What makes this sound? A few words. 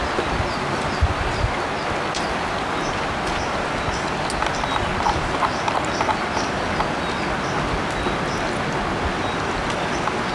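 outdoor ambience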